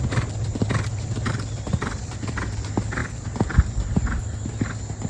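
Hoofbeats of a dapple-grey horse cantering on sand arena footing: regular thuds, about two strides a second.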